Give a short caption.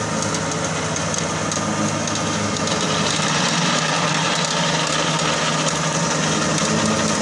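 Kubota compact tractor's diesel engine running steadily under load, driving a rear-mounted rotary mower through tall grass and brush.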